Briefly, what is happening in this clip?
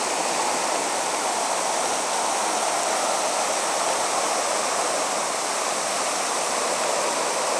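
Water running down the rock face, a steady rushing, with a few faint clicks.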